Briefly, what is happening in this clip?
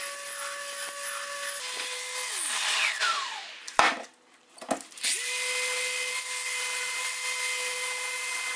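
Belt grinder running steadily while the steel axe head is pressed against the belt.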